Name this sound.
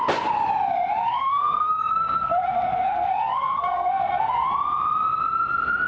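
ambulance siren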